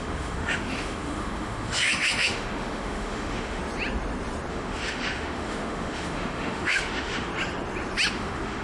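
Black-billed magpie giving short calls: a quick run of three loud calls about one and a half seconds in, fainter single calls between, and two more loud single calls near the end.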